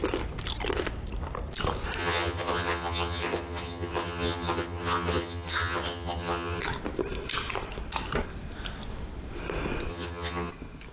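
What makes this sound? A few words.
chewing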